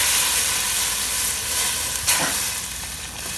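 Hot water poured in a stream into a steel pot of catfish and herbs fried in oil, splashing and sizzling; the hiss fades as the pour tapers off. A light knock about halfway through.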